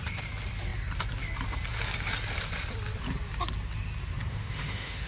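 Dry leaves crackling and rustling as macaques shift about on the leaf litter, as many short scattered clicks over steady outdoor background noise.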